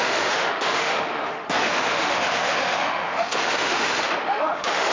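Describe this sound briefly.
Celebratory rifle fire into the air, the shots coming so fast they run together into a loud, near-continuous crackle, broken only by a few brief pauses.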